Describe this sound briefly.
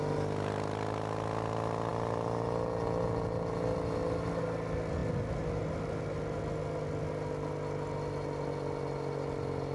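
A Triumph Bonneville T214's parallel-twin engine through its aftermarket TOGA exhaust, heard from the motorcycle while riding at a steady pace.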